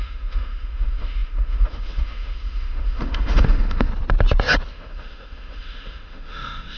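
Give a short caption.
Wind buffeting the microphone of a camera held low over the sea.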